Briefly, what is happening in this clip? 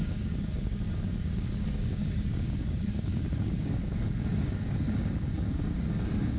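3DR Solo quadcopter's motors and propellers running steadily in flight, picked up by its on-board camera: a steady high whine with several steady tones over a loud, low rumble.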